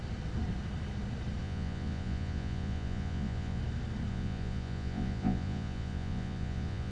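Engine running steadily at a constant pitch, with a short clank about five seconds in.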